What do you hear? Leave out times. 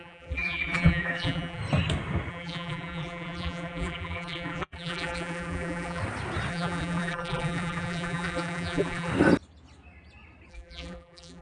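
Small birds chirping and tweeting.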